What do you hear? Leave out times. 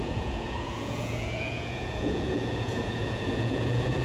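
Meitetsu 3150 series electric train running past along the platform: the high whine of its inverter and traction motors, with one tone rising slowly in pitch.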